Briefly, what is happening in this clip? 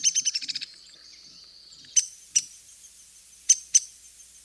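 Recorded downy woodpecker calls.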